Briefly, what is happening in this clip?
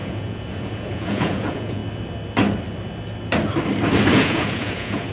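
Bolo knife (itak) chopping into a tree branch.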